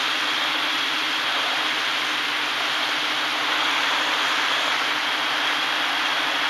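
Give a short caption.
Hexacopter's brushless motors and propellers running steadily in flight, heard from on the airframe: an even rushing hiss with a steady high whine.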